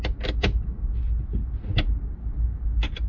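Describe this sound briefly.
Irregular light metallic clicks and clinks of a hand tool on the screws and hardware of a rear-seat-delete platform as the screws are loosened.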